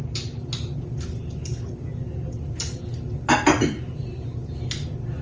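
Close-up eating sounds from a seafood boil: short wet clicks, smacks and chewing from the mouth and the crab shells, the loudest a little past halfway through. A steady low hum runs underneath.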